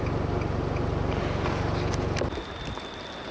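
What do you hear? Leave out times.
Outdoor ambience in falling snow: a steady low rumble of wind on the microphone and distant traffic.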